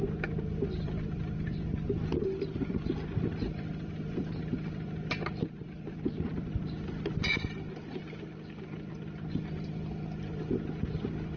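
A wooden spatula and a metal spoon tossing salad in a stainless steel bowl, making scattered clicks, scrapes and clinks. The sharpest come about 2.5 and 5.5 seconds in, with a quick run of bright clinks near 8 seconds. A steady low hum runs underneath.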